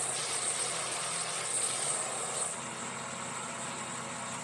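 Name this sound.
tamping machine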